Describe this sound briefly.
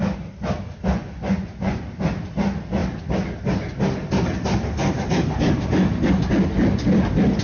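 Steam locomotive working hard as it approaches and passes.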